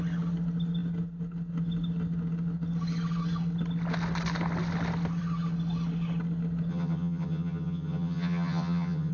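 Boat motor running with a steady low hum, while a hooked smallmouth bass splashes at the surface twice, once around the middle and again near the end, as it is played on the rod.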